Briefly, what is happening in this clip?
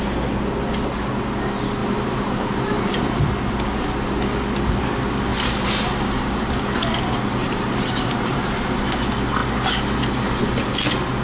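A steady low mechanical hum, holding one pitch throughout, with scattered light clicks and ticks over it.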